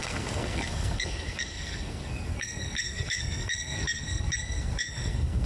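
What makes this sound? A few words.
animal calls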